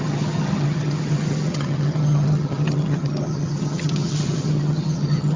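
Car engine running steadily with a low hum, heard from inside the cabin, as the car pulls away from a standstill.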